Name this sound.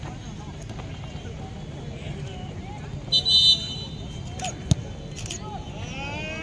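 whistle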